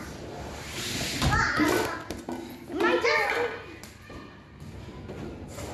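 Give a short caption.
Young children's voices exclaiming and calling out in play, in short bursts.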